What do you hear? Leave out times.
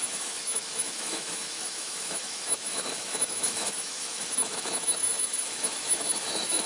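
Aluminum-plastic composite pipe extrusion line running: a steady machine hiss with thin high whines and many small irregular ticks.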